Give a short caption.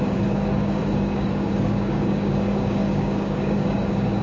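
Steady electrical-mechanical hum of a rolled-ice-cream cold plate's refrigeration unit running, a constant low tone with fainter overtones above it.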